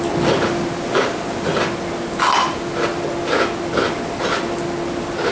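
A person chewing a mouthful of food, with soft crunches about twice a second and one louder crunch near the middle, over a faint steady hum.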